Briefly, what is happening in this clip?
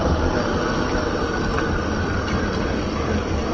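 Electric motor and drivetrain of a Traxxas TRX-4 RC crawler whining over a steady rushing noise.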